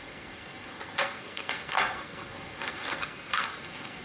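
Hot Wheels blister-pack cards being handled and swapped: the plastic bubble and cardboard backing give a series of short clicks and crackles, the sharpest about a second and two seconds in.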